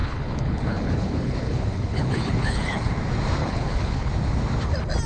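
Wind buffeting the microphone of a camera mounted on a Slingshot reverse-bungee ride capsule as it swings through the air: a steady, rumbling rush.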